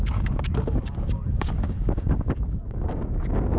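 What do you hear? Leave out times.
Thoroughbred horse galloping on grass: rapid hoofbeats over a steady low rumble of wind and motion on the helmet-mounted microphone.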